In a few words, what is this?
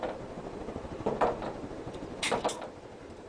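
ceiling fan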